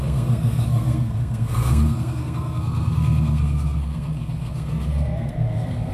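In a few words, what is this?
car engine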